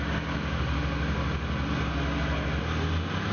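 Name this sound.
car engine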